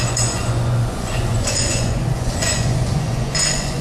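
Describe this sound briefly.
Small hard objects lightly clinked, about six sparse strikes at irregular intervals, each with a short, bright ring, over a steady low hum.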